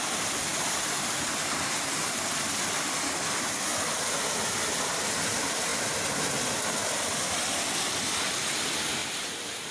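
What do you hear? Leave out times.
Steady rush of water pouring over a small concrete weir in a canal.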